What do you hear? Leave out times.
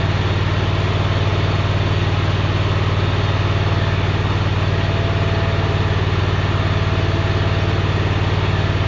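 Hustler zero-turn mower's 27 hp Kawasaki engine idling steadily while it warms up.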